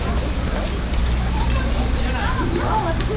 Dalongdong Baoan Temple, Taipei City - temple fair
Walking in the temple, Traffic sound, sound of birds
10 April 2017, 15:54